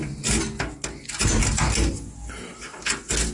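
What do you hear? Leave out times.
Sheet-metal side door of a shot blast cabinet being shut and latched: a series of metallic clunks and rattles.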